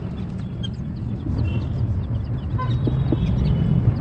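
Outdoor ambience: a steady low rumble with scattered short bird chirps and calls.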